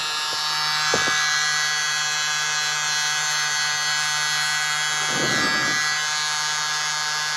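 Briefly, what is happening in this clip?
Small handheld mini air blower running steadily with a high motor whine, blowing across wet acrylic paint to push it out into a bloom.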